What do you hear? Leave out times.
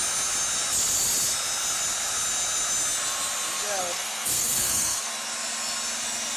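Homemade automatic bandsaw blade sharpener grinding the band's teeth.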